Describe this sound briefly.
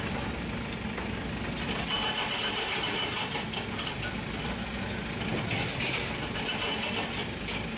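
Hydraulic breaker on a LiuGong 915E excavator hammering concrete, a rapid, steady run of blows broken by a few short pauses, with the excavator's engine running underneath.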